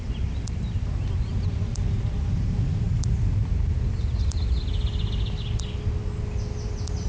Saint-Martin-de-Nigelles, France - Electric fence
Closing a big pasture with horses, an electric fence makes tic tic tic.